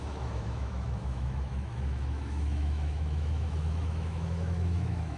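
Road traffic on a big street: a low, steady engine drone that grows louder about one and a half seconds in as a vehicle passes and drops back near the end.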